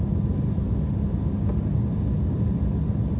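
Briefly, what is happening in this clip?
Steady cabin noise inside an Embraer ERJ-175 airliner descending toward landing: a low rush of airflow and turbofan engine noise, with a steady low hum and a fainter higher tone running through it.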